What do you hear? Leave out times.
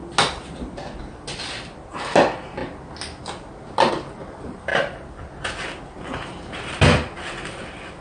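Kitchen handling sounds: a handful of separate knocks and clunks as containers and a large jug are picked up and set down on the countertop.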